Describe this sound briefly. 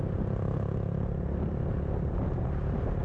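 Honda Grom's 125 cc single-cylinder four-stroke engine through a Yoshimura RS-2 exhaust, heard from the moving bike.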